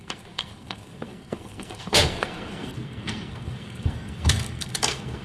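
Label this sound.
footsteps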